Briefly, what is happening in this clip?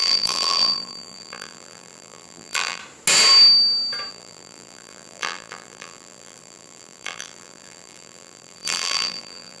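Hammer blows on a handled top tool set into a red-hot steel bar on a JHM anvil, notching the bar to isolate the mass for the ears. The blows come in clusters of two to four with pauses between, and each one rings with a high metallic tone.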